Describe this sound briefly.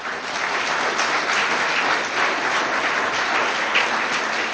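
Audience applauding.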